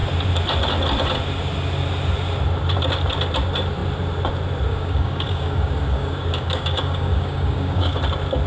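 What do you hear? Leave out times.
Steel drive chain and sprockets of a Ford CD4E transaxle clinking and rattling in irregular bursts as they are worked down into the aluminium case, over a steady low hum.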